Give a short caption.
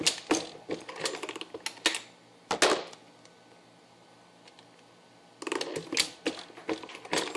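Star Universal progressive reloading press being worked by hand.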